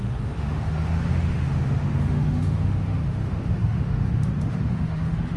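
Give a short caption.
Steady low rumble of a motor vehicle's engine running close by. Faint papery flicks of Bible pages being turned over it.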